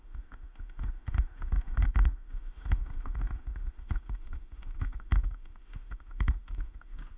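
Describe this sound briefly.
Mountain bike rattling over a rough forest singletrack: a steady low rumble with frequent irregular knocks and clatters as the wheels hit roots and rocks. It is heard from a camera mounted on the bike, which picks up the frame's vibration.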